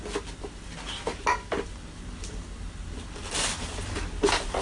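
Clicks and knocks of plastic, with rustling, as a paper dust bag with a cardboard collar is fitted into the dust compartment of a Samsung canister vacuum cleaner. The sharpest clicks come about one and a half seconds in and twice near the end.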